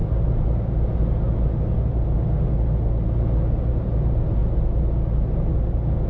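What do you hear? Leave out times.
Scania P410 truck driving at a steady pace, heard from the driver's seat inside the cab: an unchanging low engine and road rumble.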